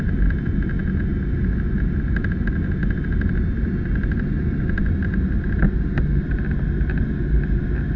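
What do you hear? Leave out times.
Steady cabin noise of a Boeing 767-300ER in descent.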